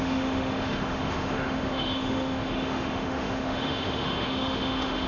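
Steady outdoor background noise with a constant low hum, and faint high steady tones in the second half.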